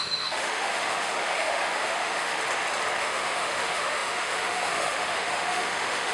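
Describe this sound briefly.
Garlic, chile and a little water sizzling and bubbling in hot oil in a frying pan, a steady crackling hiss as it is stirred with a spoon.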